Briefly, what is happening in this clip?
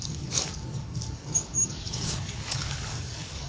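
Hands crumbling loose, damp potting soil into a small plastic flower pot and pressing it around a cutting: soft rustling with a few sharper scratchy crackles.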